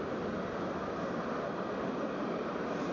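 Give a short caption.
An Alstom Citadis street tram runs past on its tracks.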